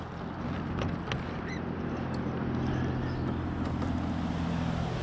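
A motor runs with a steady low hum that grows louder about two seconds in, with two sharp clicks about a second in.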